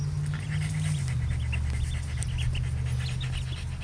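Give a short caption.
Young ducklings feeding and drinking, with short chirps and clicks.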